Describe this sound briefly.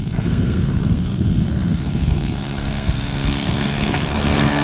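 Single-cylinder Saito FA-62B four-stroke glow engine of a radio-controlled P-51B Mustang model, running hard on its takeoff run across grass. It grows steadily louder as the plane draws nearer.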